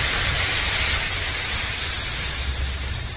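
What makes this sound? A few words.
noise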